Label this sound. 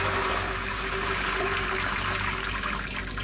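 pouring water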